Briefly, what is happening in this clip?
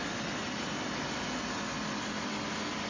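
Stainless steel tube mill running: a loud, steady industrial din of the forming rollers, drive motors and welding station, with a few steady hums held under it.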